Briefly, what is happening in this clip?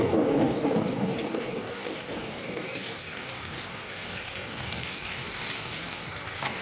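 Steady rain with a long roll of thunder.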